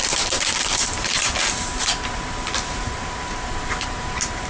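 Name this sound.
plastic packet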